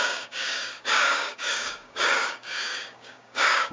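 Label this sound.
breathing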